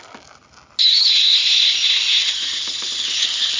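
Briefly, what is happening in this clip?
A balloon filled with foam, its neck snipped open with scissors, being squeezed out over slime: short crackling, squishing bursts in the first part.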